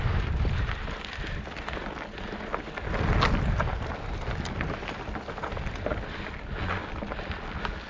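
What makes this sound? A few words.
wind noise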